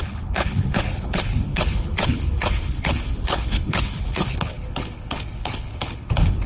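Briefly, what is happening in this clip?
Steady hammer blows driving a guy-wire stake into the ground.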